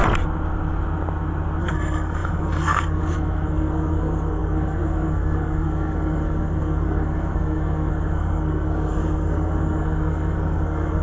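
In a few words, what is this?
handling noise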